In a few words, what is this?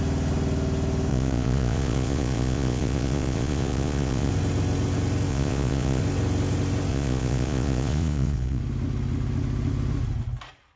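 motorcycle engine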